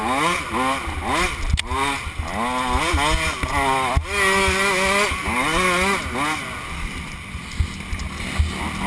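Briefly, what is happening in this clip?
Two-stroke dirt bike engine ridden hard, its pitch climbing sharply under throttle and dropping back with each gear change or roll-off, over and over. A couple of sharp knocks come later on.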